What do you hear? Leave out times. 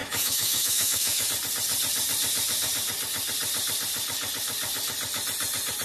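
The drive of a belt-driven wood lathe runs steadily with a fast, even pulse while sandpaper hisses against the spinning wooden cylinder. The hiss breaks off briefly several times as the paper is lifted and shifted.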